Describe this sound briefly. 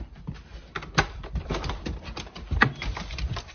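Hurried footsteps and a dog's claws clattering on hard floors as a dog and a person run through a house and out a doorway, with knocks and rubbing from a handheld phone.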